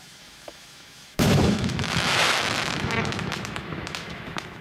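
Firework rocket bursting overhead with a sudden loud bang about one and a half seconds in. Dense crackling follows and thins out as it fades over the next few seconds.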